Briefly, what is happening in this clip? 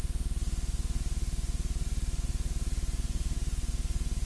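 Steady low electrical hum with faint hiss from the blank end of a videotape transfer, with no programme sound on it.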